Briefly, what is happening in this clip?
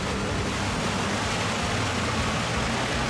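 Off-road 4x4 driving, its engine a steady low drone under a loud, even rushing noise from the tyres on wet ground.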